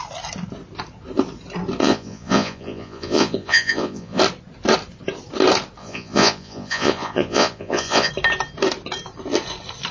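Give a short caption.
Crunching and chewing of hard chunks of edible clay.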